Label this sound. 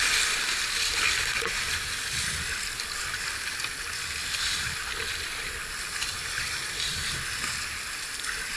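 rapids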